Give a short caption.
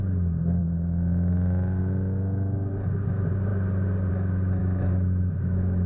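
Subaru Impreza STI's turbocharged flat-four through an A.R.T. titanium exhaust, a steady low drone while driving at a steady speed, slightly muffled by a waterproof camera housing.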